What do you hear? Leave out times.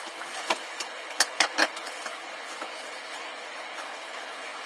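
Sharp plastic clicks and knocks from hands working the original ceiling speaker out of a telehandler cab's plastic headliner.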